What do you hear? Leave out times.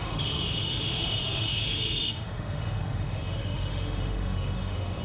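Busy street traffic heard from a moving cycle rickshaw: a steady low rumble of motorbike and auto-rickshaw engines, with vehicle horns honking.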